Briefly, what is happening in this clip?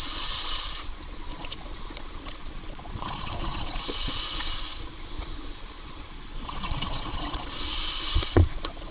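Scuba diver breathing through a regulator underwater.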